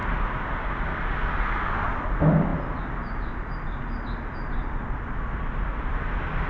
Huntebrücke, Oldenburg, Deutschland - sound of traffic below lane
sound of the Autobahn traffic directly under the bridge
(Sony PCM D50)
27 February 2016, 14:00